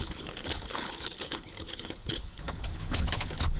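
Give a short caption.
A bunch of keys jangling as a key works a camper door's lock, with a run of sharp metallic clicks and rattles.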